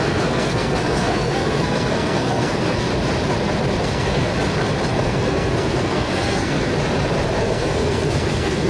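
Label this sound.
freight train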